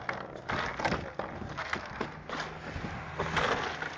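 Busy background of scattered knocks and handling clatter over a low steady hum.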